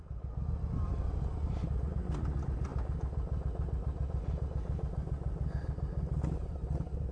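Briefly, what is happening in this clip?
1997 Yamaha Virago 1100's air-cooled V-twin running through Vance & Hines pipes, first steady under way.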